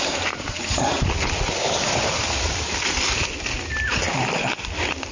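Rustling and crackling of dry leaves and cassava stalks as a hand grips and breaks the stalks close to the microphone, over a low rumble. A short high tone about three and a half seconds in.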